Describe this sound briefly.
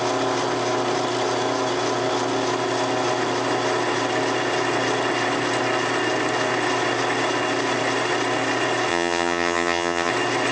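Old drill press running with a steady hum as its twist bit drills into a steel bar, curling off chips.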